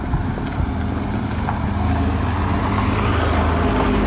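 A motor vehicle's engine running close by, growing gradually louder as it approaches.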